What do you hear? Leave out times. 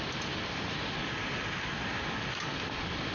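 A few faint computer mouse clicks over a low steady hiss.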